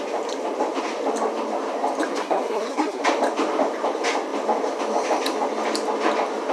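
Someone chewing candy close to the microphone: small irregular crunching clicks over a steady background hiss.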